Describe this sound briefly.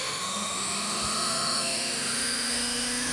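Align T-Rex 700 radio-controlled helicopter flying 3D aerobatics.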